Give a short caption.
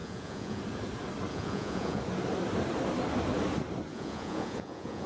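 ER2-type electric multiple unit rolling past, its wheels running on the rails over a steady hum.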